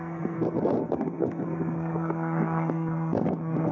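Single-engine light aircraft's piston engine and propeller running at a steady speed as it rolls on a grass strip, a steady droning note, with wind buffeting the microphone in gusts.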